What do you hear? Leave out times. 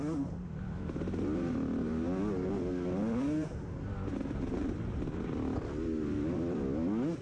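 Senior-class mini dirt bike engine, heard close from the rider's on-board camera, revving hard and repeatedly, its pitch climbing and dropping with each burst of throttle along the trail.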